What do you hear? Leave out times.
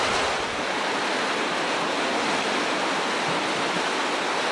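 Steady rushing of fast whitewater on the Potomac River at Rocky Island.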